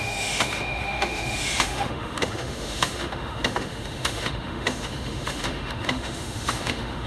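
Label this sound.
document scanner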